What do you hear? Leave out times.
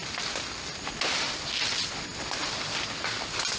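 Rubber tree leaf stalks and twigs snapped off by hand.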